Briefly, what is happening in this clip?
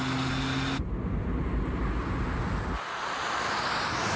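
Motor vehicle engine and road noise.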